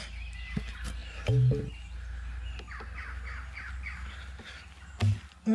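A steel axe head stuck in a log being worked free, with a single sharp knock of steel in wood about four and a half seconds in: the Council Tool axe sticking in the cut. Faint birdsong runs underneath, and a man's short low vocal sound comes about a second in.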